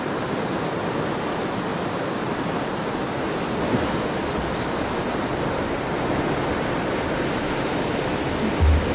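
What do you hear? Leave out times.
Steady rushing noise with no tones in it.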